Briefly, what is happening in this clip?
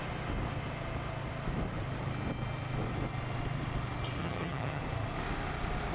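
Motorcycle engine running steadily while riding, under a steady wash of wind and road noise.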